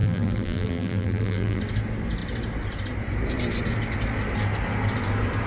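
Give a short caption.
Hummingbirds at a feeder.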